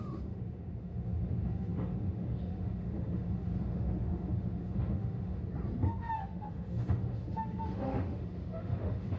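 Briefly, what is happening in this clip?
Long Island Rail Road commuter train running, heard from inside the car: a steady low rumble of wheels on rail, with scattered clicks and knocks from the track and brief faint wheel squeaks.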